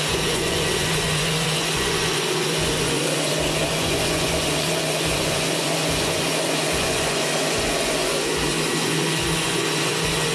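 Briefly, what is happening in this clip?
Countertop blender running at a steady speed, crushing ice and fruit into a smooth slush.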